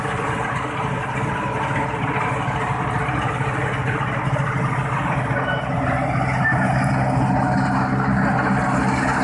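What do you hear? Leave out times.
Kubota 5501 tractor's diesel engine running steadily as it powers a straw reaper, with the reaper's machinery running along with it. The sound grows steadily louder as the rig comes closer.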